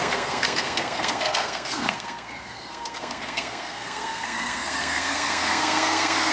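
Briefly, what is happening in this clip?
Natural-gas Autocar ACX garbage truck with an Amrep automated side-loader: the engine pulls it up with a high squeal as it stops.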